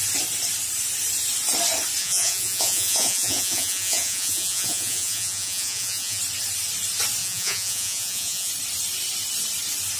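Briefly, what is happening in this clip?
Chopped onions and tomatoes sizzling steadily in hot oil in a pan.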